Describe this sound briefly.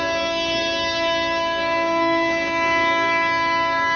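Steady machine whine holding one pitch with a stack of overtones, unchanging throughout.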